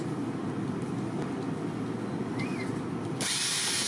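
A construction robot's power screwdriver driving a screw up into a ceiling board: a low steady hum, then about three and a half seconds in a loud whirring buzz as the driver starts turning.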